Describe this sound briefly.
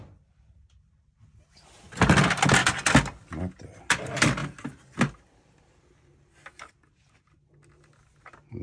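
Plastic toys clattering and knocking in a plastic storage tub as they are rummaged through and lifted out.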